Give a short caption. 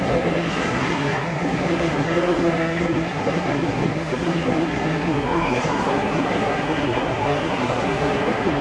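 Double-deck Sydney Trains electric train running past the platform.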